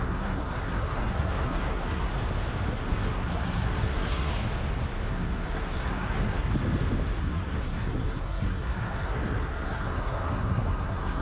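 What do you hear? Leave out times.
Car on the move: steady engine and road rumble.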